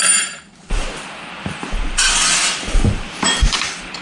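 Metal clinks as scooter parts or tools are handled: a sharp click with a short metallic ring near the start, then a scrape and a few light knocks.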